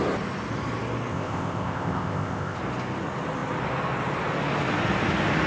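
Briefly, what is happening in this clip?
Road traffic going by: engines and tyres of cars and trucks, with a low engine hum, swelling and fading as vehicles pass.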